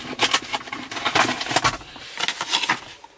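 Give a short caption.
Plastic and cardboard packaging of a car air-freshener vent-clip pack being handled, with irregular crackles and clicks.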